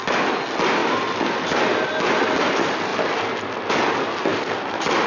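Aerial fireworks shells bursting: several loud bangs spread over a few seconds, with continuous crackling between them.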